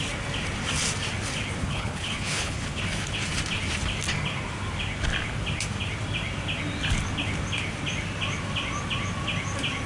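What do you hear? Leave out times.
Guinea pig munching fresh grass.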